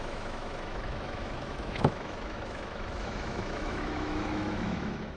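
Newly replaced electric window motor in the door of a 2005 Ford Ranger pickup running steadily as it winds the glass up: the repaired window working. A single sharp click comes about one and a half seconds in, and the sound cuts off just before the end.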